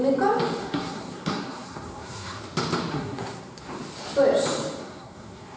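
Chalk on a blackboard: a few sharp taps and scratches as a line is written, with brief snatches of a woman's voice.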